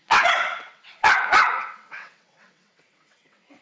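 Schnauzer barking: three loud, sharp barks in quick succession, then a softer fourth.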